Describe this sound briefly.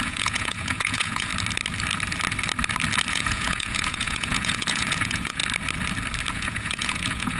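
A motorcycle riding through heavy rain, heard from a camera on the bike.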